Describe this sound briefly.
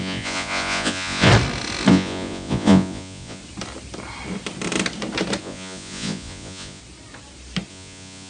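Plastic housing of a Midea portable dehumidifier being handled and tilted over onto its back.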